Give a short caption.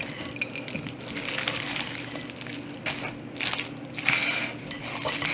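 Wet squelching and scraping of mayonnaise-dressed chicken salad being stirred with a silicone spatula in a glass bowl, in irregular strokes, over a steady low hum.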